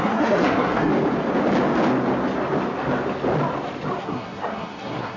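A loud, close thunderclap rumbling on and slowly fading over the last few seconds, with rain falling underneath.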